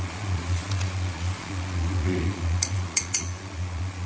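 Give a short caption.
A steady low hum.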